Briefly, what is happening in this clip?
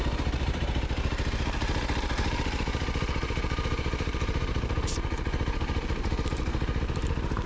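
2016 KTM Duke 390's single-cylinder engine running continuously.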